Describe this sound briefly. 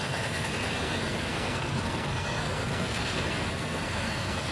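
Double-stack container train's well cars rolling past fast: a loud, steady rumble and clatter of steel wheels on rail.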